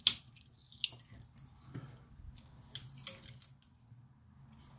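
Aluminum foil seal on a helium hard drive's cover crinkling and tearing as pliers roll it up, in scattered crackles and snaps, the sharpest about a quarter second in, dying down near the end.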